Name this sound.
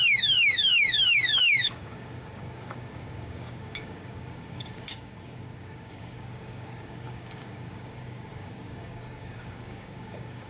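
alarm padlock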